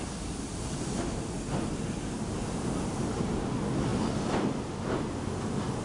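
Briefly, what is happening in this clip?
Passenger train running along the track, heard from an open carriage window: a steady rush of rolling and wind noise, with sharp clacks at irregular intervals as the wheels cross rail joints and points.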